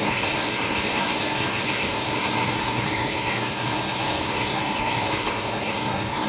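Automatic glass edge polishing machine running, its wheels grinding and polishing the edges of flat glass sheets as they feed along the conveyor. The sound is a steady, even noise with a few faint steady tones in it.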